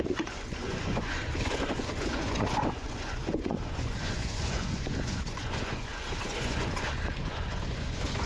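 Wind rushing over the microphone of a cyclist's camera at racing speed: a steady low rumble.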